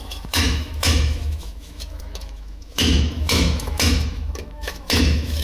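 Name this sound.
hammer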